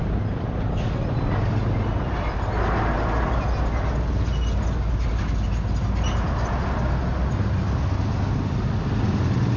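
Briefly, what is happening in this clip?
Motor vehicle engines running over a steady low rumble, rising and falling in pitch several times as they rev or pass.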